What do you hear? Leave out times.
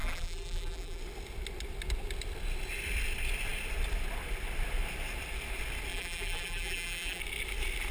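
Urethane wheels of a downhill board rolling fast on rough asphalt: a steady rumbling hiss, with an occasional faint click.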